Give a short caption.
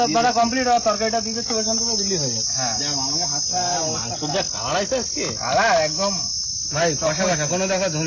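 Steady, high-pitched drone of insects from the mangrove scrub, with a man's voice over it.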